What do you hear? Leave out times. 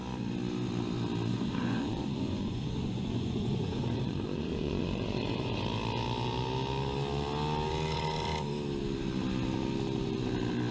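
Stock 140cc single-cylinder four-stroke pit bike engine heard from on board while racing, its pitch climbing under throttle and dropping sharply at gear changes and when backed off for corners, over and over.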